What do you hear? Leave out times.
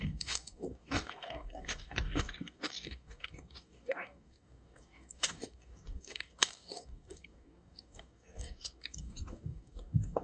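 Close-miked chewing and biting of stewed pork and aged kimchi from kimchi gamjatang.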